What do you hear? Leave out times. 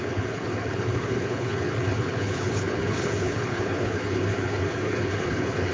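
Water boiling and sizzling under the glass lid of a covered stainless-steel wok as shiitake mushrooms steam in a little added water: a loud, steady rushing hiss.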